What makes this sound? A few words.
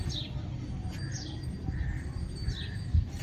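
rooster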